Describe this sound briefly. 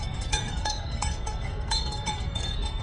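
Cowbells on grazing cows clanking irregularly and ringing, over a steady low rumble.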